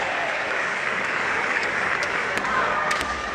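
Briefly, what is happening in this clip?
Kendo bout.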